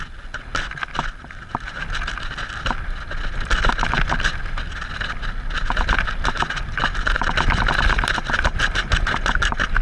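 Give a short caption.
Mountain bike riding fast down a rough dirt trail.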